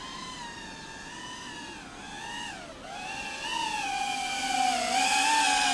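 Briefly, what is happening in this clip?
Motors and propellers of a BetaFPV Cinelog35 cinewhoop FPV drone in flight, a wavering whine whose pitch rises and falls with the throttle.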